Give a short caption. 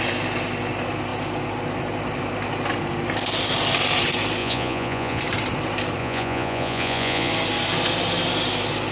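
Kubota K008 mini excavator's diesel engine running steadily while its bucket tears out bushes.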